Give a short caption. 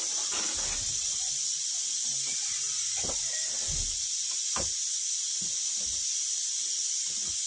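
A steady high hiss, with scattered faint knocks and rustles of household things and a woven blanket being handled.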